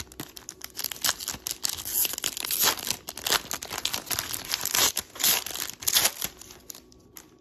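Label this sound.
card pack wrapper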